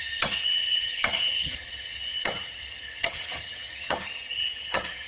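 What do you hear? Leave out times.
Machete chopping green bamboo.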